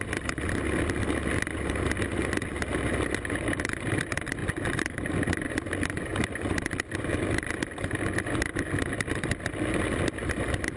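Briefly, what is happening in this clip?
Classic two-stroke scooter engine running steadily under way, heard from on board, with tyre noise from a loose gravel road mixed in.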